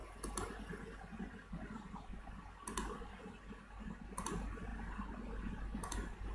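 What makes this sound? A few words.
click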